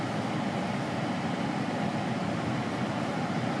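Steady low running noise inside the cabin of a Rolls-Royce Ghost moving slowly under light throttle.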